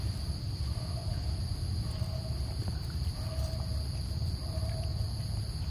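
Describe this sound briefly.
Insects droning steadily at a high pitch.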